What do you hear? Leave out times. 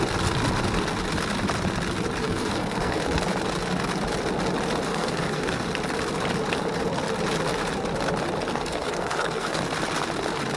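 Jeep Wrangler JKU driving over a wet, rocky mountain trail: steady engine and tyre noise mixed with wind and rain noise.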